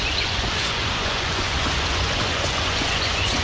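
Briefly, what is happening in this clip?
Creek water running steadily, an even rushing sound, with a low rumble underneath.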